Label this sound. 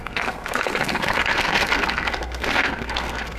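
foil wrapper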